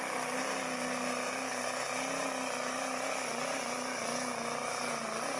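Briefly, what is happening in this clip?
Diesel pickup truck's engine running flat out under load as it drags a truck-pull sled, its note held high and steady with a slight waver.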